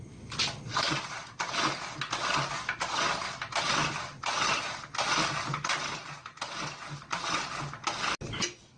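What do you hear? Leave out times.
The recoil starter of a Honda GX35 four-stroke brush cutter is pulled over and over, cranking the engine with the spark plug out and a rag over the plug hole to drive cleaner out of the cylinder.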